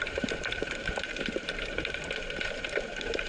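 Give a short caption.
Underwater sound picked up by a submerged GoPro: dense, irregular clicking and crackling over a steady high hum.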